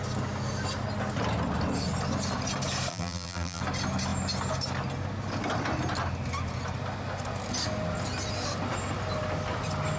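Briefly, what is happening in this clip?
Caterpillar 235 hydraulic excavator's diesel engine running steadily while the boom and bucket are worked.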